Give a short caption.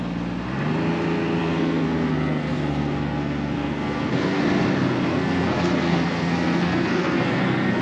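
Snowmobile engine heard from the rider's seat, running steadily along a trail.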